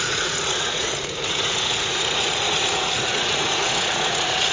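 Corded electric fillet knife running steadily, its serrated blades cutting through a sheepshead to fillet it.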